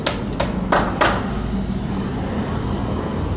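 A hammer knocks four times on wooden formwork in the first second and a half, sharp and quickly spaced. A steady low background hum follows.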